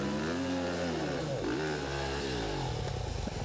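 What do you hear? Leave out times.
Enduro dirt bike engine revving up and down again and again under load on a rocky climb.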